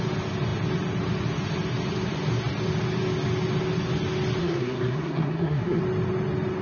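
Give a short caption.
Portable induction cooktop running with a steady hum under the sizzle of chicken pieces frying in a pan.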